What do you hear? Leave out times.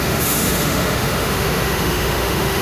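2003 ANCA PGX CNC tool grinder running under power, with coolant oil spraying inside its enclosure: a steady rushing noise over a low machine hum.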